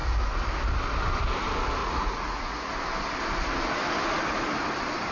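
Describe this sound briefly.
Street traffic: motor vehicle engines running and passing.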